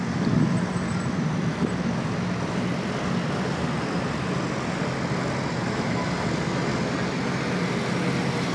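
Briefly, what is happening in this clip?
Motor vehicle traffic noise.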